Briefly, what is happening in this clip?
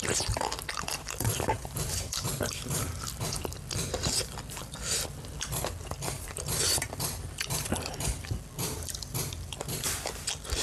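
Close-miked chewing and wet mouth sounds of a man eating chicken curry and rice by hand.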